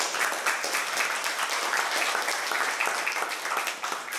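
Small audience applauding, many hands clapping together, dying away near the end.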